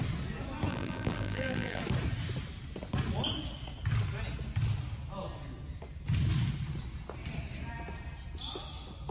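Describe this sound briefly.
Volleyball play on an indoor court: repeated sharp hits on the ball and the ball thudding on the floor, with short high squeaks from shoes on the court and players' voices calling out between hits.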